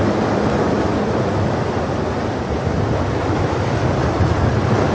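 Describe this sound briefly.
Ocean surf: waves washing and breaking on a shore, a steady rushing noise.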